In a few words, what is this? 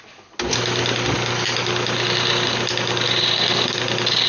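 wood lathe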